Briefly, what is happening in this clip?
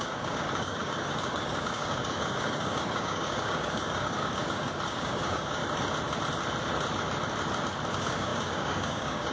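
Neoplan AN460A articulated bus's diesel engine running steadily, heard from inside the passenger cabin.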